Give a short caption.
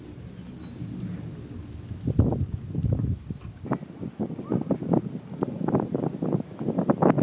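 Toyota Land Cruiser 80-series SUV crawling over a loose dirt mound: a steady low engine hum.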